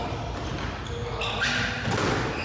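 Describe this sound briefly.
A squash rally.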